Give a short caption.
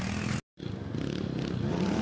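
Kawasaki KLX110 pit bike's small single-cylinder four-stroke engine revving up and down while being ridden through brush.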